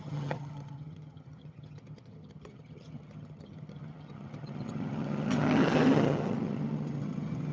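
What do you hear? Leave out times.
Scattered metal clinks and clicks of hand tools and loose engine parts as a motorcycle cylinder head is unbolted, over a steady low traffic hum.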